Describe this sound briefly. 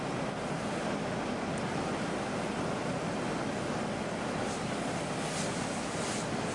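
Burning pickup truck being doused with a fire hose: a loud, steady rush of water spray and fire, broken by sharp pops and cracks.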